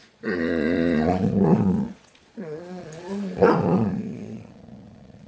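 Saluki growling: one long, steady growl, then after a short pause a second, wavering growl that swells about three and a half seconds in and fades away.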